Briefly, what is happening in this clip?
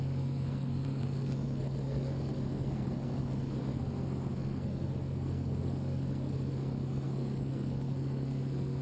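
Sky Ranger light airplane's engine and propeller at full takeoff power, heard from inside the open cockpit.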